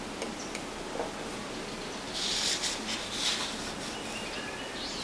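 A sheet of paper sliding and rustling on a desk as it is turned, a scratchy rustle lasting about a second and a half, starting about two and a half seconds in, over a steady faint hiss.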